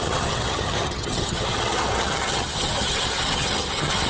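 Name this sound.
firework fountain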